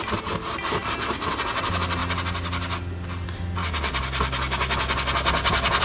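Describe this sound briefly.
Bristle brush scrubbing oil paint onto a canvas.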